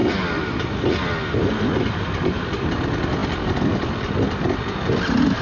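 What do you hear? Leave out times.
FPV quadcopter motors and propellers whining, the pitch rising and falling quickly with the throttle.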